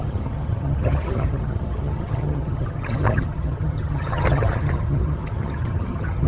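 Wind rumbling on the microphone over small water sounds lapping at the lake shore, with a few brief splashy rustles.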